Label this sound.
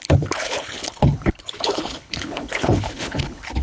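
canoe paddling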